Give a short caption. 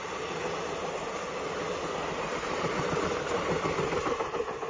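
Passenger coaches of a train rolling past close by, their wheels clattering over the rails. The sound is loudest as the last coach passes.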